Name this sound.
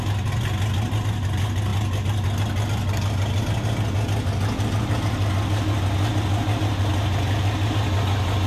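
truck engine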